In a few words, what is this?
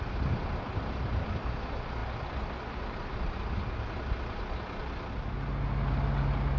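truck engine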